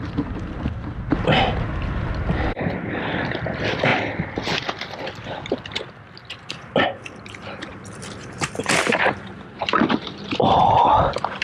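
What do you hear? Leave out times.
Dry pine needles and twigs crackling and snapping in irregular crunches as a hand digs a porcini (king bolete) out of the forest litter.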